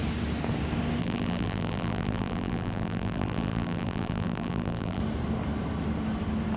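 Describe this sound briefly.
Steady road traffic noise.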